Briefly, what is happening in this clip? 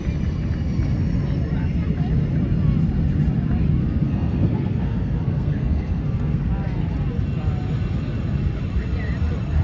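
US Navy Blue Angels F/A-18 jet taxiing, its turbofan engines giving a steady low rumble with a high, slowly falling whine. Indistinct crowd chatter runs underneath.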